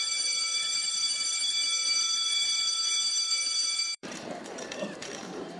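A bell rings steadily for about four seconds, then stops abruptly. Quieter bustle with a murmur of voices follows.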